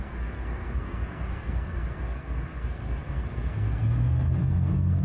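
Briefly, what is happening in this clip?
BNSF GE C44-9W diesel locomotive engine running under power as it leads a train slowly through the yard.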